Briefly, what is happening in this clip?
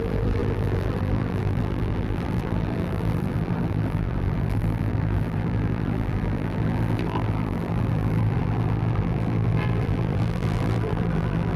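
Busy street traffic.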